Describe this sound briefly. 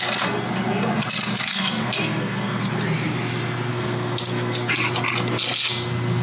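Small metal engine parts clinking and scraping against each other as they are handled, in several short clusters of light metallic taps. A steady low hum runs underneath.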